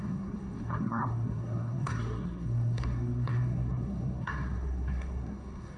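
A few sharp clinks of metal spoons against a plate and bowl, spread a second or so apart, over a steady low hum.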